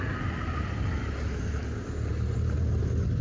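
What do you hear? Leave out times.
Outdoor street ambience: a low, uneven rumble of road traffic.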